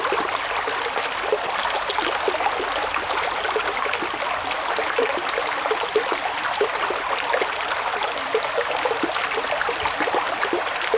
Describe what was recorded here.
Sound of water, Small streams, Streams and Drop, Flow sound, Zoom H2n MS+XY